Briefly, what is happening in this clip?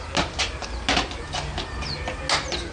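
Scattered sharp taps and stomps of a child's shoes dancing on brick paving.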